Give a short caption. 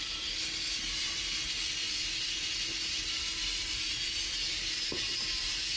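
Water at a rolling boil in a wide pan, bubbling and hissing steadily, with a steady low hum underneath and a couple of faint knocks as pork back bones go into the pot.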